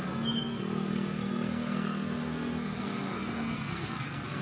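A motor vehicle's engine running close by, a steady low hum that fades out about three and a half seconds in.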